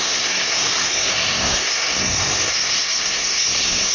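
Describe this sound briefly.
Handheld plasma cutter cutting through metal: a loud, steady hiss of the arc and air.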